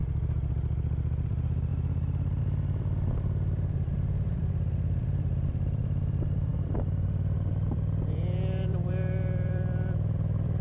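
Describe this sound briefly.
Motorcycle engine running at a steady low speed while riding, heard from the rider's position, with no revving.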